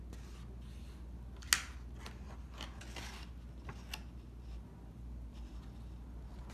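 Glossy paper pages of a picture book being turned and handled: soft rustling, with a sharp snap of the page about one and a half seconds in and a few lighter clicks after it.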